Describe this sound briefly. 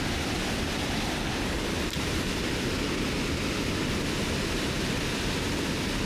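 Steady rushing of creek water spilling over a small waterfall, an even unbroken noise.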